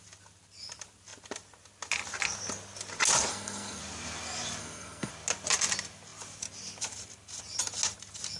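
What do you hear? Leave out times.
Handling noise of a stand fan being taken apart by hand: the wire guard and its clip ring rattling and clicking, and the plastic blade and spinner cap scraping and knocking, in irregular clicks and scrapes.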